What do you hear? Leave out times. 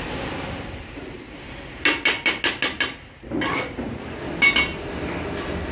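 Steel bricklaying trowel scraping mortar and tapping clay bricks as they are laid.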